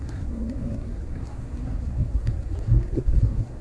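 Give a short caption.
Footsteps and scattered light clicks of walking a dog on a leash along a paved sidewalk, over a steady low rumble.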